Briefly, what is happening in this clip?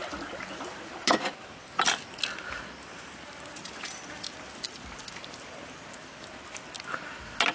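A spoon clinking and scraping against a stainless steel tray as wet raw shrimp and vegetables are tossed, with many quick clicks early on; later liquid is poured from a cup over the mix, and two sharp knocks of something set down on the wooden table follow.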